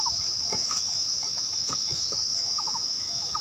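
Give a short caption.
Insects shrilling steadily at a high pitch.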